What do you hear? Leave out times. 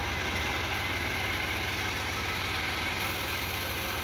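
Band sawmill running steadily as a log is fed through the blade, a continuous machine drone with the saw cutting wood.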